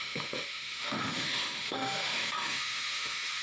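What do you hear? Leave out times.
Spice paste sizzling steadily in a wok while a metal ladle stirs and scrapes through it. There are a few knocks of the ladle against the pan.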